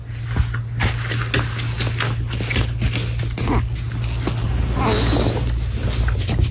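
A Shiba Inu getting up and padding over: a quiet run of soft clicks and rustles from its paws and body on the mat and floor, with a longer rustle about five seconds in.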